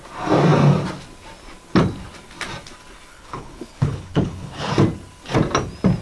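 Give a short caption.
Portable band sawmill running steadily.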